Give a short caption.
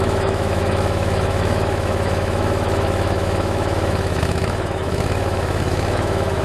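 Skid steer engine idling steadily, heard from inside its open cab.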